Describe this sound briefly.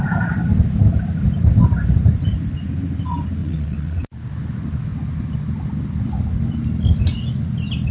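Outdoor ambience: a low steady rumble with a few faint bird chirps.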